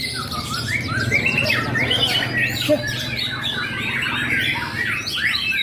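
Many caged songbirds singing at once in competition: a dense, overlapping chatter of quick chirps, trills and whistles that never lets up.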